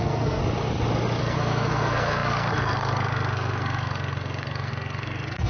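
Hisun Sector UTV engine running, swelling to its loudest about two and a half seconds in and then easing off. About five and a half seconds in, a louder engine with a fast, even throb takes over.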